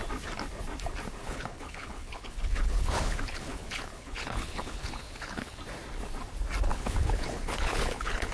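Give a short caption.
A dog panting.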